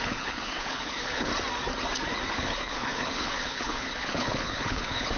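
Mountain bike riding over a rough trail: tyre noise with scattered knocks and rattles from the bike over the rocky ground, and a low buffeting rumble on the microphone.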